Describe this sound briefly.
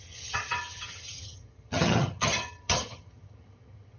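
Dishes and a metal pot clattering and ringing in a kitchen sink.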